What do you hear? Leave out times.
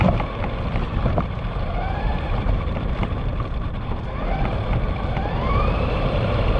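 RC car's motor whining as it is driven, the pitch rising and falling again and again with the throttle, over a steady rough rumble from the wheels on the pavement.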